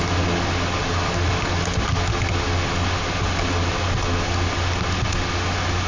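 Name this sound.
keyboard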